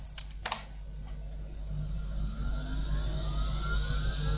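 A few computer keystrokes, then an HF spindle motor spinning up toward 12,000 RPM on its frequency converter's ramp. It is a whine that rises steadily in pitch and grows louder.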